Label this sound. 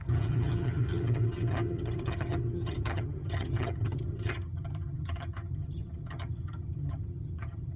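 wrench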